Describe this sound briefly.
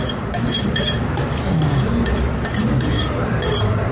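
Scattered light clinks and taps of kitchen utensils against a mixing bowl and a steel baking pan while thick banana cake batter is poured and scraped into the pan.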